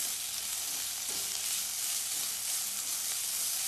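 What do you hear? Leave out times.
Sliced onions and ginger garlic paste sizzling in hot oil in a metal kadai, stirred with the utensil scraping and clicking against the pan.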